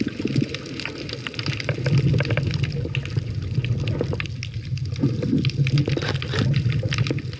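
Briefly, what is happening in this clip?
Water sound picked up by a submerged camera: a muffled, steady underwater rumble with bubbling and many small clicks and crackles.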